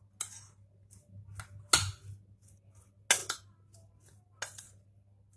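A metal spoon clinking and scraping against a ceramic bowl while stirring chopped onion and tomato, in uneven strokes with about five louder clinks.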